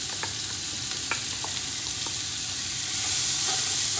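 Chopped onions sizzling in hot olive oil in an enamelled cast-iron pot, stirred with a wooden spatula that gives a few light knocks against the pot. The sizzle grows louder about three seconds in.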